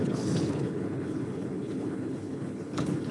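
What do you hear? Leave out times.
Low, steady rumble of a car driving, as heard inside the cabin, slowly fading.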